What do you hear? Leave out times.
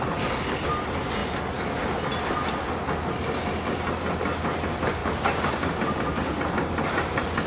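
Construction-site din.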